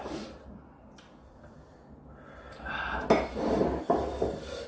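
Chopsticks clinking and knocking against a cooking pot and ceramic bowls as noodles are lifted out, with a string of small sharp clicks from about three seconds in after a short quiet spell.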